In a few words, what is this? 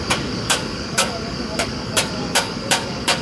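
hammer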